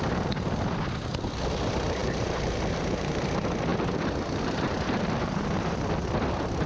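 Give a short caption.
Racing kart's small single-cylinder engine running hard under racing load, heard from the kart itself, with other karts close by.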